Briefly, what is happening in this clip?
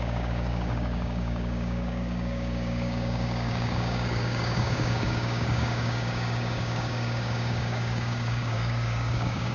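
Ditch Witch SK752 mini skid steer engine running steadily while the machine is driven and its bucket is worked.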